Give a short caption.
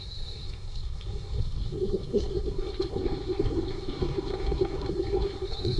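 Scuba diver breathing through a regulator, heard underwater.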